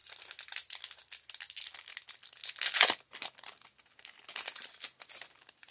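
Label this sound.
pack wrapper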